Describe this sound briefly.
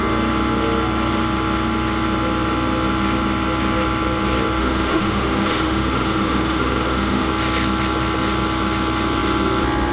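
Airbrush spraying paint: a steady hiss of air with the hum of its compressor running underneath.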